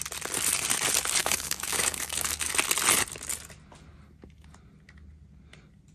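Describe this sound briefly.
Clear plastic wrapper crinkling loudly as hands pull it open and off a toy figure and its stand.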